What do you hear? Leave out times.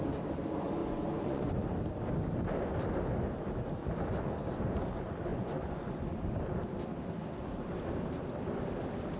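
Steady wind noise rushing over the microphone, with a faint low drone underneath.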